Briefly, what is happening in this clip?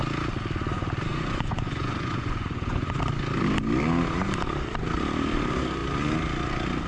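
KTM 250 XC-F four-stroke single-cylinder dirt bike engine running under throttle on a muddy trail, its revs rising and falling repeatedly, with a few sharp knocks along the way.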